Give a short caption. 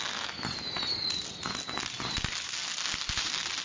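New Year's Eve fireworks: continuous crackling and sharp pops with a string of short whistles that fall in pitch.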